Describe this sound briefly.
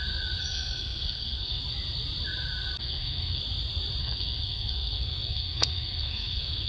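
Steady, high-pitched chorus of forest insects running without a break.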